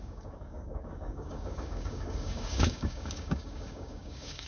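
Cardboard panel being handled and pushed, with a steady low rumble under it and two short knocks about two thirds of a second apart near the middle.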